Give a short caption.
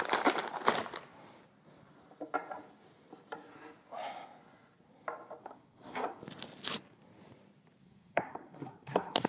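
Plastic bags of metal bolts and nuts being handled.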